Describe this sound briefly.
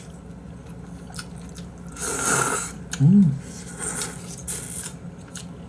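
Noodles being slurped and chewed, with two longer hissing slurps and many small clicks and smacks from mouth, chopsticks and bowls, and a few brief hums.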